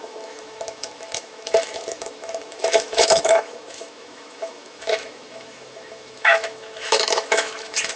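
Irregular small metallic clicks, taps and scrapes: tweezers and a soldering iron tip working against a tiny switch terminal while a broken wire is soldered back on.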